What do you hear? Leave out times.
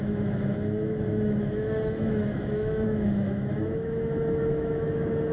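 Claas Jaguar 840 forage harvester running at work chopping grass silage, with tractor engines alongside: a loud steady machine drone with a strong held whining tone.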